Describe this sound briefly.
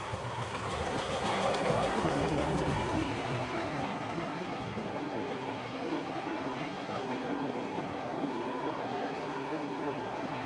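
Baldwin-built 59 class steam locomotive 5917 approaching, its rumble growing louder.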